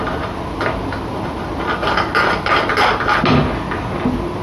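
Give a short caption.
Light clicks and taps as a pleated fabric lampshade is handled and fitted onto the metal tip of an Ikea Årstid table lamp.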